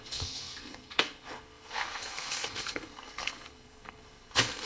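Rustling and handling noises with a few sharp knocks, the loudest near the end, as a handbag box and its packaging are passed over and handled.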